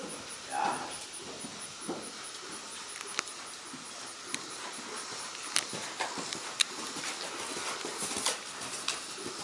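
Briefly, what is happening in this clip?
Horse moving under a rider on sand arena footing.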